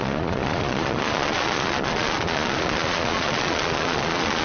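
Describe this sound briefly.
Wind buffeting the microphone on a moving motorcycle, a loud steady rush with the motorbike's engine and road noise under it.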